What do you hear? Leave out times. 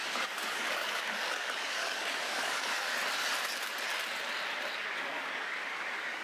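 Lionel model trains rolling past on three-rail track.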